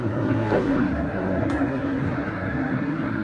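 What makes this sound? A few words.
car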